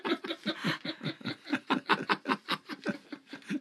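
A man laughing hard in a long run of short "ha" breaths, about five a second, tailing off near the end.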